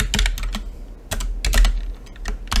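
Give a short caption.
Fast typing on a Roccat Vulcan II Mini 65% keyboard with Titan II optical linear switches and low-profile keycaps.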